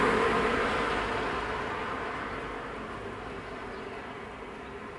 A typical day in the neighourhood. Cars passing by, pedestrians walking, dogs barking... Recorded with Zoom H2n (MS, on a tripod).
Koprivničko-križevačka županija, Hrvatska, October 2020